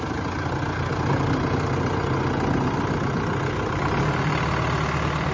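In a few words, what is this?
tractor engine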